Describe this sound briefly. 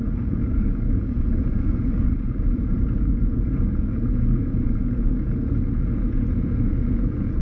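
Wind and road rumble on a bicycle-mounted GoPro while riding, a dense steady low rumble.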